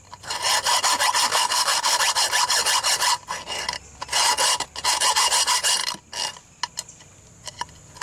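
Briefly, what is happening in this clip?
A round file rasping rust out of the air holes of an old rusted charcoal iron, in spells of quick back-and-forth strokes with short pauses.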